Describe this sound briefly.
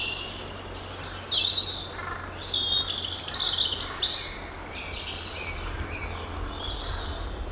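Woodland songbirds singing, many short, varied phrases overlapping one after another, over a low rumble.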